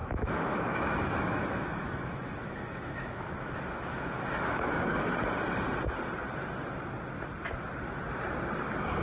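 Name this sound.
ocean waves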